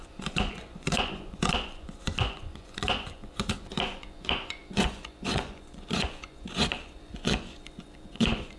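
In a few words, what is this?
knife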